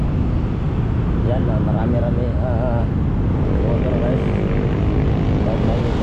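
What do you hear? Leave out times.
Motor scooter engine and surrounding city traffic, a steady low rumble as the scooter pulls away from a standstill and rides slowly through traffic.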